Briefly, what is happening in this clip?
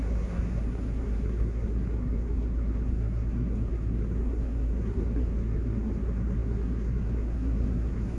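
Trailer truck's diesel engine running steadily at cruising speed, heard from inside the cab, over the hiss of heavy rain and tyres on the wet highway.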